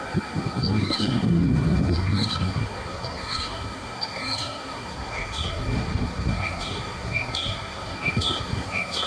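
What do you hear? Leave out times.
Birds singing: short high chirps.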